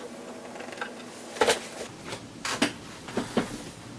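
Rock samples being picked up and handled: a few short knocks and clicks, the loudest about one and a half seconds in, then two quick pairs.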